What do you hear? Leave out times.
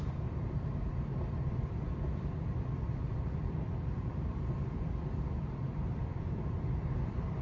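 ICNG intercity electric train running along the line: a steady low rumble that holds constant throughout.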